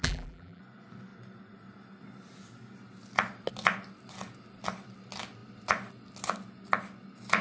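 Knife chopping garlic on a cutting board: one knock, then from about three seconds in a steady run of chops, about two a second.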